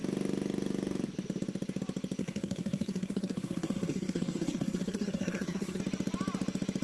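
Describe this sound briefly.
Honda Ruckus's 49 cc four-stroke single-cylinder engine idling through a BR Quick header exhaust, a fast, even putter.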